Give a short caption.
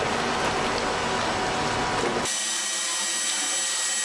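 Dairy filling and packing machinery running.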